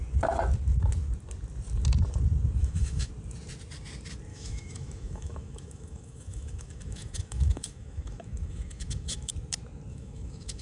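Large knife cutting and peeling raw pumpkin over a wooden board: scattered crisp cuts and clicks, with a louder knock about half a second in and a quicker run of sharp clicks near the end.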